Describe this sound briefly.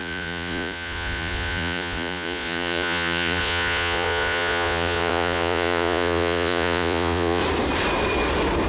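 Airbus A330-300's Rolls-Royce Trent 700 turbofans at takeoff power as the airliner rolls down the runway and lifts off.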